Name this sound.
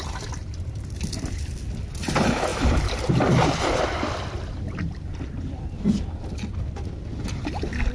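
cast net splash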